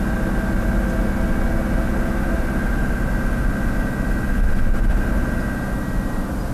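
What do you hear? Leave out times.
Car driving at motorway speed, heard from inside the cabin.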